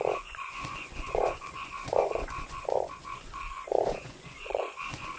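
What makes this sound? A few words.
frog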